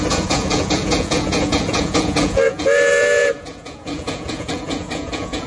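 Steam traction engine working hard under load, its exhaust beating in rapid, even chuffs. Just before two and a half seconds in there is a short toot, then a steam whistle blows for about two-thirds of a second, and the chuffing carries on more quietly afterwards.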